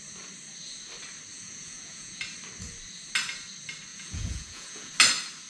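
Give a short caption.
Cutlery and crockery clinking at a meal: a few sharp clinks of metal on plate and several dull knocks, with a steady high-pitched drone behind.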